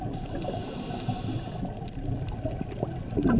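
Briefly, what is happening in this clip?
Scuba diver breathing through a regulator underwater.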